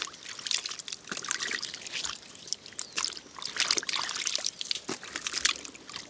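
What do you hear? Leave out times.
Water sloshing and splashing in a large steel basin as hands rub and turn over bitter gourds to wash them, in irregular splashes.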